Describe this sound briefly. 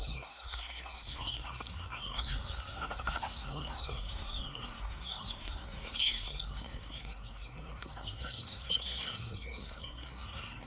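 A flock of rose-ringed parakeets chattering while feeding, many short, high chirps and squawks overlapping without a break.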